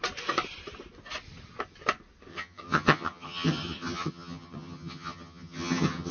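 Handling noise from a plastic dust cap being fitted onto the end of a telescope tube while the tube is moved in its cardboard box: scattered light clicks and knocks, with a short rubbing scrape a little after halfway.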